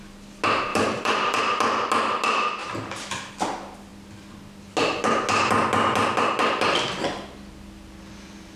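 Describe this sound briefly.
Wooden mallet striking a chisel to chip a plaster waste mold off a cast.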